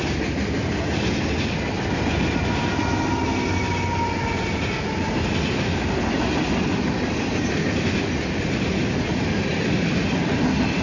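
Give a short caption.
Freight cars of a long mixed freight train rolling steadily past: a continuous rumble of steel wheels on rail with irregular clickety-clack over the rail joints.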